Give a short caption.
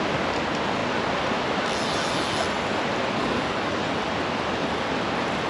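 River water rushing steadily over rocks, a constant even hiss.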